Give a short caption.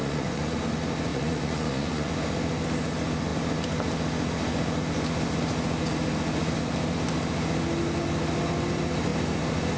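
Cabin sound of a JR KiHa 40 series diesel railcar pulling away and gathering speed.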